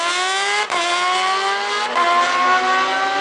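Sport motorcycle engine at full throttle in a drag race, its pitch climbing steadily and dropping sharply at each of three quick upshifts.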